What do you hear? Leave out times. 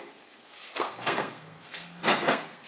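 Irregular sticky rubbing and peeling noises as a thick rope of pulled sugar candy is stretched and looped over a wooden pole.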